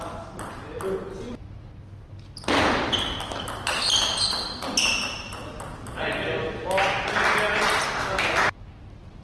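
Table tennis ball struck or bounced a few times, short high clear pings, between points of a match. Voices and a loud burst of crowd noise from the spectators come in between.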